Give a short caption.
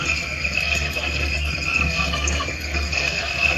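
Water bubbling through the percolators of a glass water pipe during a long inhale through a FlowerPot vaporizer bowl.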